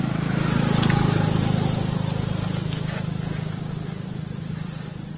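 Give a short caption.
A motor vehicle's engine passing by.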